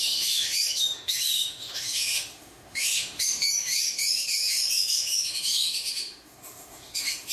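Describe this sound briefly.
African lovebirds chattering: a dense stream of rapid, high-pitched chirps, almost unbroken apart from a few short lulls.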